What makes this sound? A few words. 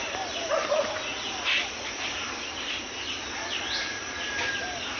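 bird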